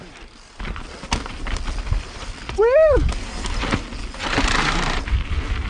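Mountain bike rolling down a rough dirt and rock trail, heard on the rider's action camera: a steady rumble of wind and tyre noise with scattered knocks from the wheels hitting rocks, and a short rising-and-falling shout from the rider about two and a half seconds in.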